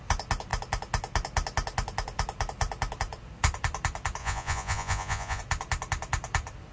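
Fast typing on a modded Feker Alice 80 mechanical keyboard with Feker Holy Panda tactile switches and Olivia PBT Cherry-profile keycaps: a quick, steady stream of keystrokes with a few short pauses.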